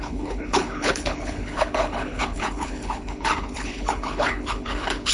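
Hand-held can opener being cranked around the lid of a tin can, a run of short clicks at about three or four a second.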